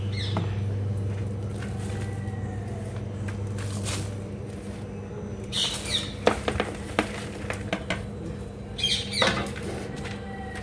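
Loose soil being poured into a terracotta pot and pressed down by hand over vegetable peels and dry leaves: scattered rustles and a few soft knocks, mostly in the second half, over a steady low hum.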